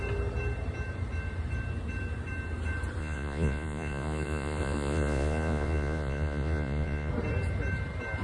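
Amtrak Superliner passenger cars and a baggage car rolling past the station platform: a steady low rumble of wheels on rail, with a couple of short knocks about three and a half seconds in and near the end.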